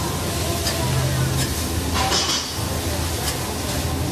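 Metal spatula clinking and scraping on a teppanyaki griddle as the chef turns food, in scattered clicks with the loudest cluster about two seconds in.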